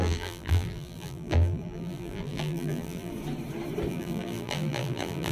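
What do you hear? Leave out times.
Hands kneading maize-flour dough in a steel bowl.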